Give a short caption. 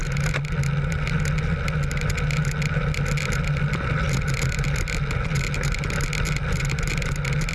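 Engine of a motor vehicle running steadily at an even cruising speed, with road and wind noise.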